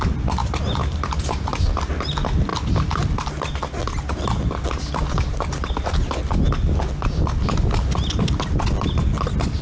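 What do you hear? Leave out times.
Horse's hooves clip-clopping on a paved road at a walk: a quick, uneven run of sharp clicks from the hoof strikes on the asphalt, over a steady low rumble.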